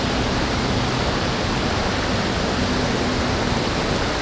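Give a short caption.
Shallow creek water rushing steadily over rocks.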